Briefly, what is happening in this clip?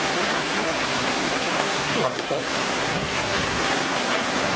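Waterfall pouring into a rock pool: a loud, steady rush of water.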